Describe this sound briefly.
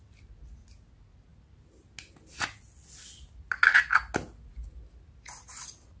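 Small plastic apple-shaped pots being opened and foam beads shaken out of them onto slime, making irregular sharp clicks, snaps and rustling crackles.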